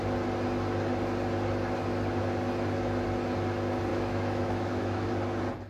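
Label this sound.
washing machine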